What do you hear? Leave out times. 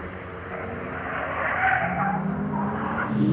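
Ford Focus RS Mk1's turbocharged 2.0-litre four-cylinder engine driven hard around tight turns.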